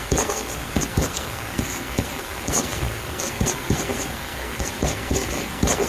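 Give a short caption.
A uni-ball pen writing on paper: faint, irregular short scratches and taps of the pen strokes, one after another.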